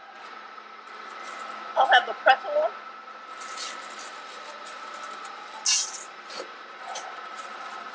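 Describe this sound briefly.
Metal ladles scraping in steel topping pans and candy pieces dropping into a stainless-steel mixing bowl, in short scattered rattles and clinks, over a steady high hum.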